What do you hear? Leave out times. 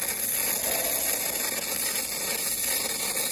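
MIG/MAG welding arc running steadily as a bead is laid: a continuous hiss.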